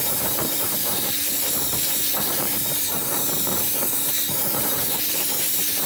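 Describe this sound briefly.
Oxy-fuel torch flame hissing steadily as it heats a coil of gold wire.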